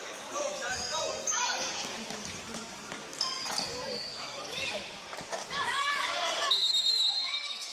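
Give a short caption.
Basketball game sounds in a reverberant gym: the ball bouncing on the hardwood-style court as it is dribbled, with players and spectators calling out. Brief high squeals break through several times.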